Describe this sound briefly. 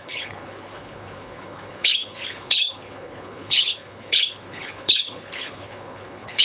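Pet budgerigar chirping.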